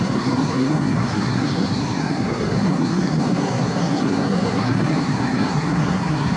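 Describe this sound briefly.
A steady, distant engine drone that holds level throughout, which the uploader wonders is the motor of a powered paraglider. Faint short high chirps sound on and off over it.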